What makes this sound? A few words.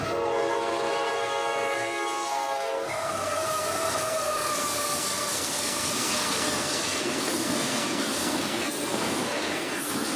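freight train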